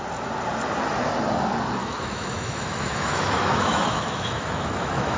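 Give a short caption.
Road traffic: cars and trucks driving past one after another, the tyre and engine noise rising and fading with each pass, about five passes.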